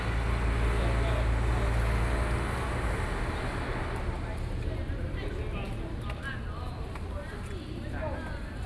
Juejiang St., Yancheng Dist. - In the Square
Art the square outside of galleries, Many students, Engineering Noise, Birds singing
Sony PCM D50+ Soundman OKM II